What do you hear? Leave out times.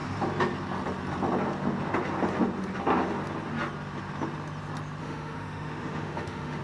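Heavy diesel machinery running: a crawler bulldozer's engine hums steadily as it pushes rubble, with scattered knocks. After a sudden cut, a dump truck's engine runs louder while its bed is raised to tip its load.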